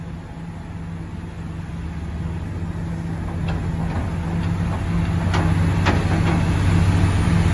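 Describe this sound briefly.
Komatsu PC400 hydraulic excavator's diesel engine running steadily under load with a low hum.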